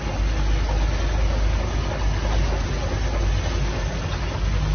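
1958 Pontiac Bonneville's V8 idling steadily at a low pitch, still cold shortly after a cold start.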